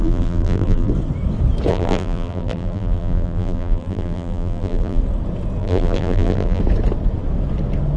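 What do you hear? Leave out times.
Bicycle being ridden on pavement: a steady rumble of tyres and wind noise on the microphone, with a few sharp clicks or rattles along the way.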